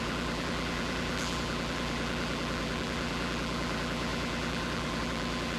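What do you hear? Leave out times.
Cat D3C Hystat dozer's diesel engine running steadily.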